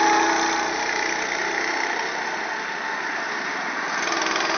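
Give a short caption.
Small go-kart engines running as several karts lap the track.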